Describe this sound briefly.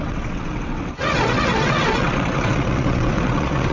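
Toy construction vehicles moving on dirt.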